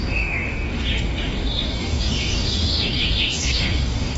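Songbirds singing in woodland, with a quick run of short repeated notes starting about two seconds in, over a low steady rumble.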